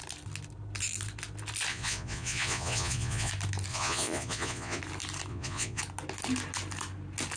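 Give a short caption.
Foil trading-card booster pack crinkling and tearing as it is pulled open by hand: a faint run of crackles and rustles.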